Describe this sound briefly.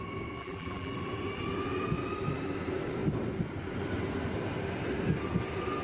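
Bombardier 4000 Class electric multiple unit pulling away and passing close by: a whine from its traction equipment rises slowly in pitch as it accelerates, over a low rumble.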